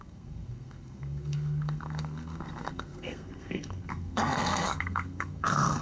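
Small handling noises from a black plastic pressed-powder bronzer compact: a short rustle with light clicks about four seconds in as it is turned over and opened, and a sharper noise near the end.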